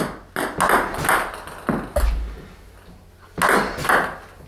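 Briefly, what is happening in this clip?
A table tennis ball being hit with fast reverse pendulum serves, about six in a row.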